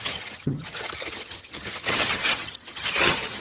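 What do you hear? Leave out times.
Thin clear plastic bag crinkling and rustling as hands pull it open and off the floodlight camera it wraps.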